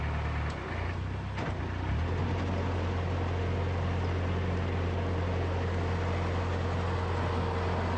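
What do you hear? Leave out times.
Narrowboat's diesel engine running steadily at low revs.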